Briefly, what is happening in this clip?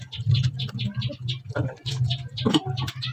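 Close-miked eating sounds of people chewing fried chicken and rice: quick, wet little clicks and smacks of mouths and fingers.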